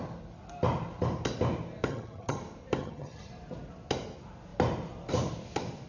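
Heavy cleaver chopping pieces of flathead fish on a wooden log chopping block: a series of sharp knocks, roughly two a second at uneven spacing.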